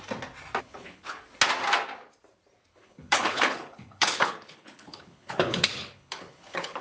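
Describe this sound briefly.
Plastic housing of a household vacuum cleaner being pried apart and handled on a wooden workbench: a string of clicks and knocks of hard plastic parts, with a few longer stretches of rubbing and scraping.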